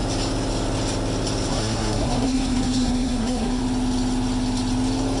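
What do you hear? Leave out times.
Fishing boat's engine running steadily.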